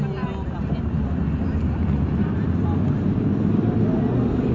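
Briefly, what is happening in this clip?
City street traffic.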